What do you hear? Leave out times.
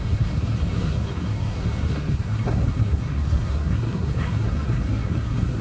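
Strong wind buffeting the microphone, a loud, steady low rumble.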